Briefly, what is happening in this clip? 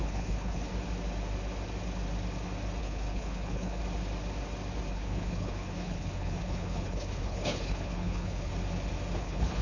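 Car engine idling steadily, a low even hum heard from outside the car.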